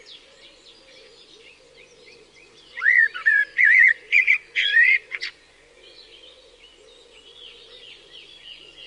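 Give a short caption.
Woodland songbirds singing.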